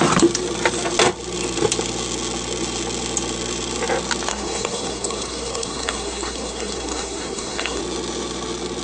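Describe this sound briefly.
Aquarium filter running with a steady hum, its impeller audibly spinning, a noise the owner says it should not make and blames on something going wrong with the impeller.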